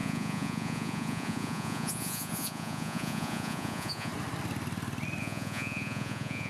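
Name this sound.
engine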